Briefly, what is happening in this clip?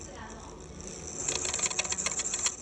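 Check-Go golf ball sweet spot finder running.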